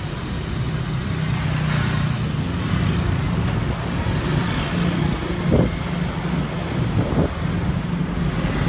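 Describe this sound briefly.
Busy street traffic: a steady hum of motorbike and car engines passing close by, swelling as vehicles go past.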